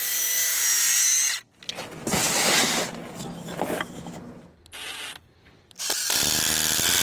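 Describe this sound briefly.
About seven bursts of cordless power tools working softwood, each cut off abruptly: a cordless circular saw cutting a 45-degree brace from a 2x board and a cordless driver running long exterior screws through the brace into the bench leg.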